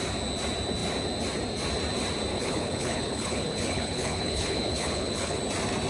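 Spiral paper tube winding machine running: a steady mechanical hum with a high whine, and a faint regular pulse a little over twice a second.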